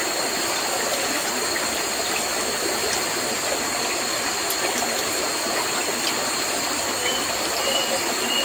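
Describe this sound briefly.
Insects droning steadily at two high pitches, the background of a rural hillside.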